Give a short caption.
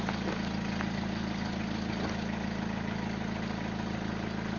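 A truck engine idling steadily: a low, even hum that does not change.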